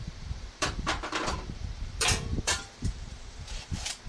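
Handling noise of tools and hardware: a run of sharp clicks and clinks, the loudest two about two and a half seconds in with a brief metallic ring, over a low rumble.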